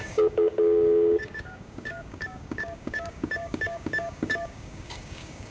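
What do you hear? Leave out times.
Telephone line with steady hiss.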